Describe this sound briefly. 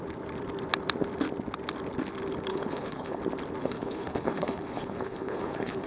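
Bicycle rolling along a rough paved road: steady tyre noise with constant rattling from the bike and its camera mount, over a steady hum, with a couple of sharper clicks.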